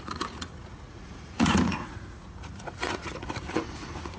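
A cardboard product box being opened and handled: one sharp crack about one and a half seconds in, with a few lighter clicks and taps around it as the flaps are pulled back and the contents shift.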